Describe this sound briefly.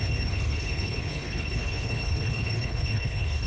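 Outdoor ambience: a steady high-pitched tone over a low rumble.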